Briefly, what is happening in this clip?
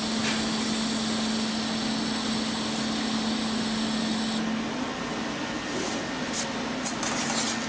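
MIG welding arc sizzling steadily while a full weld bead is run on steel sculpture-kit parts.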